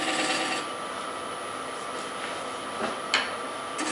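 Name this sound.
wood lathe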